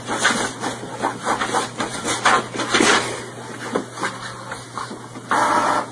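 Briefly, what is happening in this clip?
Desktop inkjet printer printing: a quick, irregular run of mechanical clicks and ticks over a low steady hum as the pages feed out, with paper rustling where a cat paws at the sheets.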